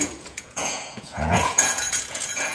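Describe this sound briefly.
Siberian huskies, an adult and a puppy, vocalizing in rough play.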